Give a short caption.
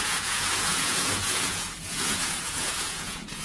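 Thin plastic bag being untied and pulled open by hand, crinkling and rustling in irregular stretches.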